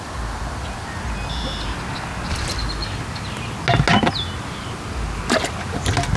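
White plastic bucket lid being handled: a cluster of sharp knocks and clicks about three and a half seconds in, then a few more clicks and low thumps near the end.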